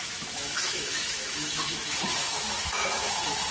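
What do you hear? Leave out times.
Kitchen faucet running steadily into a sink while dishes are washed by hand, with occasional clinks and knocks.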